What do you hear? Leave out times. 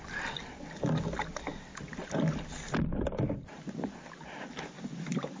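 Water and handling sounds on a fishing kayak during a fight with a longtail tuna: many scattered clicks and knocks from the rod, reel and hull over lapping water.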